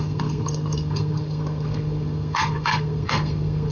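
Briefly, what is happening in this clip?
A few small sharp clicks and taps as screws are undone on a Commax intercom door panel.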